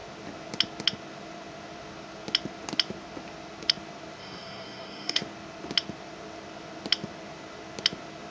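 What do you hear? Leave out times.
Keypad of a Gigaset SL400H cordless DECT handset clicking as a phone number is keyed in. There are about eleven short, sharp clicks at irregular spacing, several in quick pairs.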